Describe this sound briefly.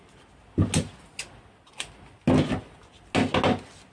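Black electrical tape being pulled off its roll in four short bursts.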